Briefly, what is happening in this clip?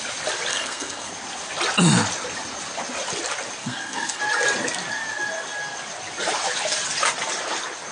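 Floodwater trickling inside a flooded house.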